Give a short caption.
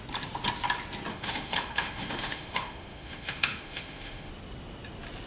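Hot stamping foil crinkling and rustling in the hands as it is threaded through a foil stamping machine's rollers, with scattered sharp clicks and taps from the machine's metal parts.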